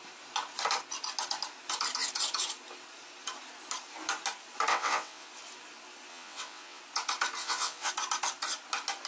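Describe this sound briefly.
Metal spatula scraping, tapping and clattering against a flat iron tawa as cooked chicken is turned and broken apart on it, in irregular bursts over a faint sizzle.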